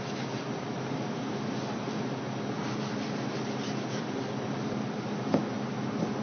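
Steady rasping rub over a low machine hum, with one sharp click near the end.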